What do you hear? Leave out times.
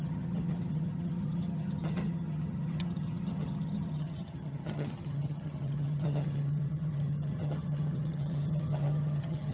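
KiHa 75 diesel railcar running along the line, heard from the cab.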